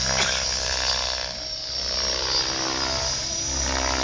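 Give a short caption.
Logo 700 radio-controlled helicopter flying aerobatics: rotor blades and drive whine rising and falling in pitch again and again as it swoops and changes direction.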